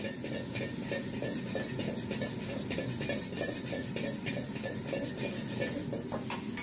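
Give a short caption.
Fried rice sizzling in a wok over a high gas flame, with a metal ladle scraping and clacking rapidly against the wok as the rice is stirred and tossed. A steady rushing noise from the burner runs underneath.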